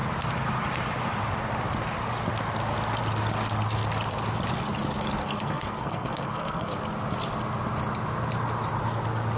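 Hoofbeats of a Quarter Horse gelding loping on a soft dirt arena, a run of dull thuds that are loudest as the horse passes close, about three and a half to five and a half seconds in.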